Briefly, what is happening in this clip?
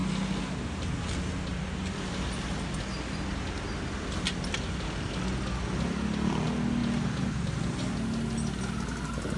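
Traffic noise: vehicle engines humming, swelling and easing as they pass.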